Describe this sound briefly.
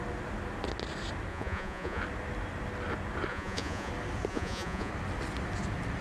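Steady rumble of a train approaching the station, growing slightly louder.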